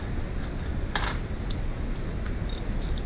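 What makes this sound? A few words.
ratchet wrench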